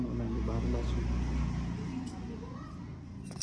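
Indistinct voices over a low rumble, then a single sharp click near the end as a steel wire-drawing plate is picked up off the floor.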